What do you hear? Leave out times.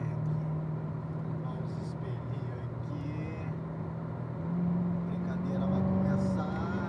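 Corvette Z06's V8 heard from inside the car, pulling away gently and short-shifting up through the gears at low revs.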